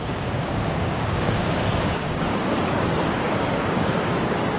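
Shallow river rushing over rocks, a steady even rush of water.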